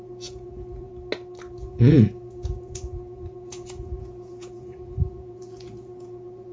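Crinkling and ticking of a Ritter Sport chocolate bar's plastic wrapper being worked at by hand while it resists opening. About one and a half seconds in there is a brief strained vocal grunt, and a soft thump comes near the end, all over a steady faint tone.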